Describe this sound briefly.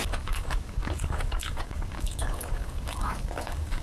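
Close-miked eating sounds: chewing and mouth clicks as biryani is eaten by hand, in a dense, irregular stream of small sharp clicks over a low steady hum.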